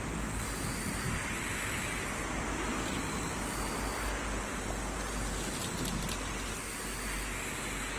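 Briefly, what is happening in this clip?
EF66 electric freight locomotive approaching slowly with a train of unpowered passenger cars in tow: a steady rumble of the locomotive and its wheels on the rails.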